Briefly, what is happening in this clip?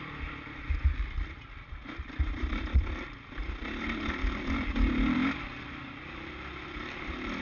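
Motocross bike engine heard from an onboard camera, revving hard in three long surges of acceleration, with quieter part-throttle running between them. Wind rumbles on the microphone under the engine.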